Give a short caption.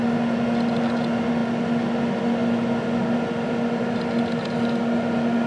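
Steady humming drone inside a moving passenger rail car, a low hum with a few fixed tones over a rushing background.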